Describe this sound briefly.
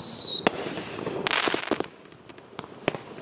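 JD Fireworks 'Husker Do's' 25-shot cake firing shell after shell, each with bursts and crackle.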